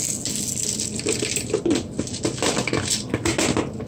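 Coarse pink salt crystals rattling and sliding against the inside of a glass jar as it is tilted and turned, a dense, irregular run of small sharp clicks.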